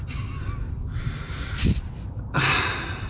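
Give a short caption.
A man breathing heavily and sighing close to the microphone.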